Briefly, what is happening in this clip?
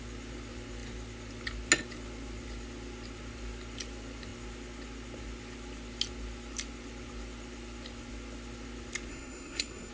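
Steady hum of an electric stand fan, with a few short sharp clicks from eating with a bamboo skewer and spoon.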